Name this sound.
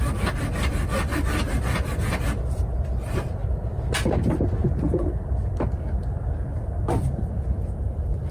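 wood sawing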